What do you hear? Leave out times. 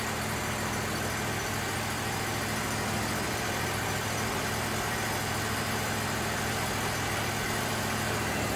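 Engine of a Wood-Mizer portable sawmill running steadily.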